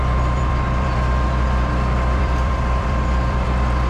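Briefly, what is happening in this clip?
Universal U650 tractor's four-cylinder diesel engine running steadily, with a constant high whine on top of the engine's low sound.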